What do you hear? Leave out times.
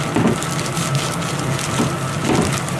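Gloved hands mixing dressed greens and flaked mackerel in a ceramic bowl, with a few sharp clicks against the bowl.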